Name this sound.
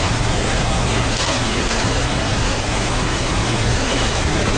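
disc drive tray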